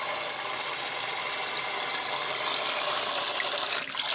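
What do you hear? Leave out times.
Tap water running into a bowl of glutinous rice as it is rinsed. A few light splashes come first.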